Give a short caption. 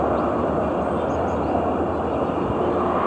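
Birds chirping repeatedly in short calls over a steady, far-off rushing noise.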